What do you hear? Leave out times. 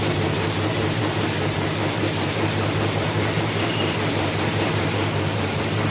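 High-speed straw packing machine running continuously, a steady mechanical noise with a strong low hum from its motor and drive.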